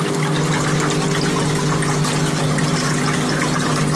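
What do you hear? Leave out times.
Water from a slate wall fountain sheeting down the slate panel and trickling past river rock in the basin: a continuous even splash and trickle. A steady low hum runs underneath.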